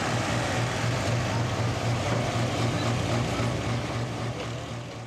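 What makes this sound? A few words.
tractor engine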